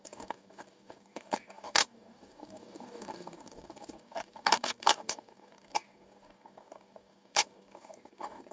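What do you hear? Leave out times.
Sharp metallic clicks and knocks of spanners and parts being worked on a bicycle's coaster-brake rear hub, irregular and scattered.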